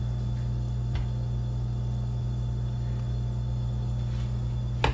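A steady low electrical hum, with a faint click about a second in and a couple of brief clicks near the end.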